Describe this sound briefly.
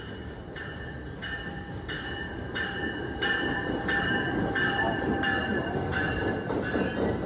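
NJ Transit MultiLevel commuter train pulling into the station.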